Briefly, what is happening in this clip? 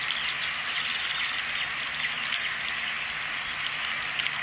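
Water running steadily from a garden hose into a plastic watering can and spilling over into a puddle, with a cat lapping at the water at the top of the can in spells of quick wet ticks.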